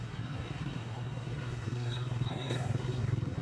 Soundscapes > Urban
Traffic in a street of Calapan city, Philippines. I made this recording near a downtown street of Calapan city (Oriental Mindoro, Philippines), standing just in front of Nuciti Mall, which shall open a few minutes later. One can hear quite heavy traffic with lots of vehicles (cars, motorcycles, some trucks and some jeepneys) passing by and onking at times, as well as the voices of some people in the street. Recorded in July 2025 with a Zoom H6essential (built-in XY microphones). Fade in/out applied in Audacity.